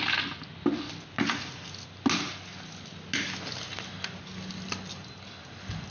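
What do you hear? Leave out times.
Spoon scraping thick, oily mango pickle out of a plastic container into a steel bowl: wet scraping and squishing.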